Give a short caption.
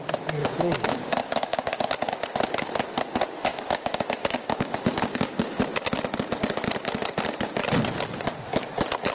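Rapid gunfire from several assault rifles, shots coming close together and overlapping in dense volleys. It is blank fire in a staged tactical demonstration.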